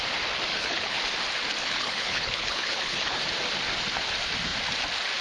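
Lake waves washing and splashing over shoreline rocks: a steady rush of water.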